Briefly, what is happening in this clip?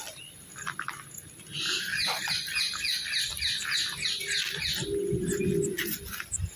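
Birds chirping and calling.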